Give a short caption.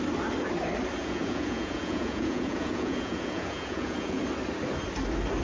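Several robot vacuums, among them a Eufy and a Shark, running together on a concrete floor: a steady whir of suction motors and brushes.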